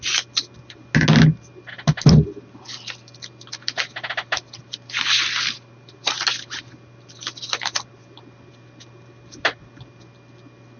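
Wide adhesive tape and paper pieces being handled on a craft table. Two thumps about a second apart near the start, then scattered crackly scrapes and clicks, with a short rasping rustle about five seconds in.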